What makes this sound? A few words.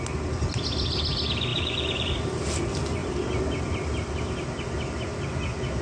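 songbird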